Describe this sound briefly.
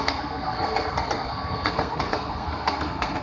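Express passenger coaches rushing past at speed: a steady rumble of wheels on rail with many sharp clicks as the wheels cross rail joints.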